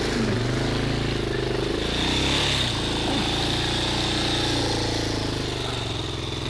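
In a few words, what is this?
motorcycle engine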